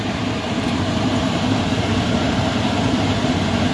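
Sweet and sour sauce boiling in a frying pan while cornstarch slurry is stirred in, over a steady mechanical hum.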